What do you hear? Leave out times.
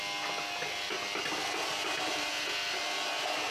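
Small battery-powered motor of a Casdon toy Dyson DC14 vacuum cleaner running its cyclone feature: a steady whine, with the small plastic pellets rattling as they whiz round inside the clear bin.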